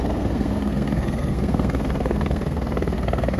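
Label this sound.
helicopter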